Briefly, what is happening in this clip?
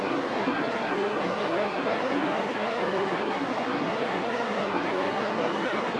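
Steady hiss of static from a VHF FM radio receiver tuned to 145.800 MHz, with no SSTV tones in it: the International Space Station's SSTV signal is lost in the noise with the station only a few degrees above the horizon.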